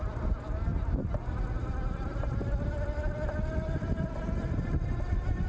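A 48V 1000W mid-drive electric bike motor whining under throttle as the bike accelerates, its pitch rising slightly. Heavy wind rumble on the microphone runs underneath.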